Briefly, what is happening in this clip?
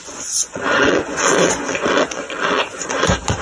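Close-miked chewing of a mouthful of toasted, crunchy starch.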